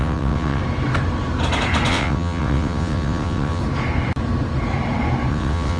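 Low steady room hum with a faint high tone, and a few light clicks and small handling noises, about a second and two seconds in.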